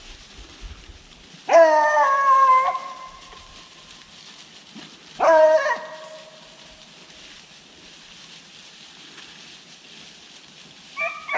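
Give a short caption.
Beagles baying.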